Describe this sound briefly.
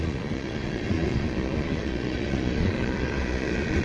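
Tank cars of a CN freight train rolling past close by: a steady rumble of steel wheels on the rails, with a faint steady high whine over it.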